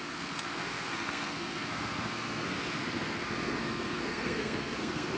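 Steady street traffic noise, slowly growing louder.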